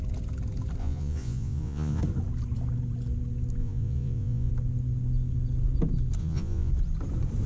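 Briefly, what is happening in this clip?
Low rumble of wind and water around a canoe on the lake.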